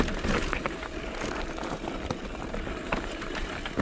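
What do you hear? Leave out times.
Mountain bike rolling fast down a rocky dirt trail: tyres crunching over gravel and loose stones, with the bike knocking and rattling over bumps and a steady low rumble underneath.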